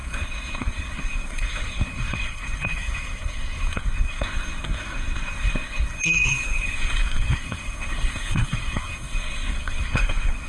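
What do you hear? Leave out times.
Mountain bike riding down a dirt trail: the tyres roll on dirt while the bike rattles and knocks over bumps.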